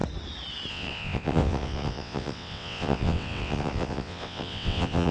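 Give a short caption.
Fireworks: a fading low rumble.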